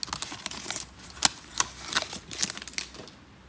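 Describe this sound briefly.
Foil wrapper of a 2022 Topps Series 1 hobby pack being torn open and crinkled by hand.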